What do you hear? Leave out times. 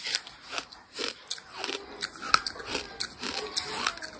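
Close-up chewing of gritty sand in small bites.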